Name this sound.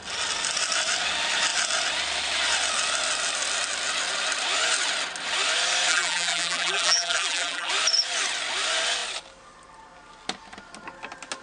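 power drill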